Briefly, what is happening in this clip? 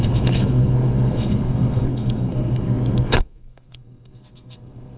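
A vehicle engine running steadily.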